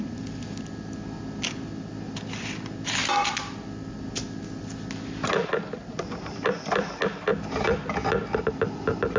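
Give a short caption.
A knife sawing through a freshly baked banana loaf with an oat-topped crust, in two long runs of quick, crisp strokes with crunching. A faint steady hum sits underneath.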